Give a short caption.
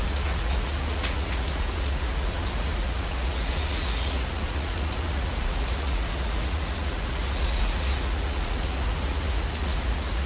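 Computer mouse buttons clicking at irregular intervals, many in quick pairs, over a steady low hum.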